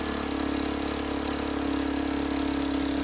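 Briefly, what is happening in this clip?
Small petrol engine of a portable generator, fitted with a Thunderstorm tube, running steadily at constant speed with an even drone.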